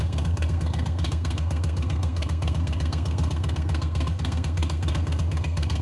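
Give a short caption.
Harley-Davidson Heritage Softail's V-twin, bored out to 1550 cc with 211 cams, idling steadily through Vance & Hines exhaust pipes, with an even, rapid firing pulse.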